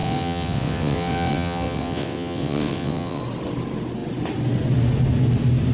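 Hydraulic elevator with sliding stainless-steel doors: mechanical running noise with a few clicks, then a strong, steady low hum that swells in about four and a half seconds in.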